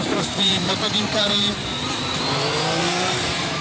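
Motorcycle engine revving, its pitch rising steadily through the second half, under talking voices in the first second and a half.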